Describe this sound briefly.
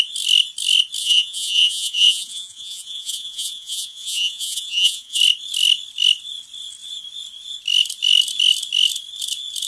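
Male crickets chirping continuously in a high, pulsing trill.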